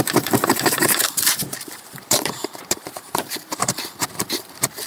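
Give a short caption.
Fixed-blade knife scraping old black sealant out of a seam, in quick repeated strokes that come in runs with short pauses between.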